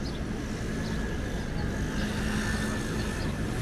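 City street traffic at an intersection: a steady rumble of vehicles, with one vehicle's engine hum swelling and fading about halfway through.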